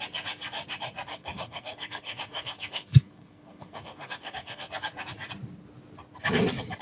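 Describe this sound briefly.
Small diamond needle file rasping back and forth in a slot in thin wood, widening a tight slot.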